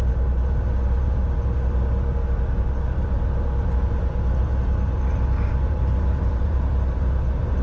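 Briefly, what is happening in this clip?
Volvo VNL 760 semi-truck driving at a steady speed: an even, loud drone of engine and road noise, with a deep rumble and a steady hum over it.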